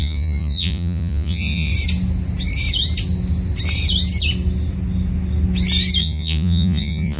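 A bird calling repeatedly: short arched calls, often in pairs, every second or so, over a steady high drone and a low hum.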